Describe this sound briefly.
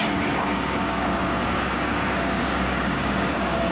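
John Deere tracked excavator's diesel engine running steadily as it digs, with a high whine that wavers slightly in pitch.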